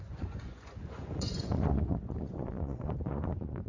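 Wind buffeting the microphone outdoors, with irregular knocks and crunches like footsteps on rubble and a short hiss about one and a half seconds in.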